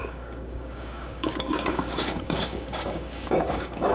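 Metal two-piece canning lid being put on a glass mason jar and its screw band twisted down: light clinks of metal on glass and a faint scraping of the threads, with a louder clink near the end.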